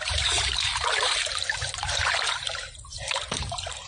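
Hands splashing and sloshing in shallow muddy water while feeling along the bottom, with scattered small splashes at irregular intervals and a sharper splash about three and a half seconds in.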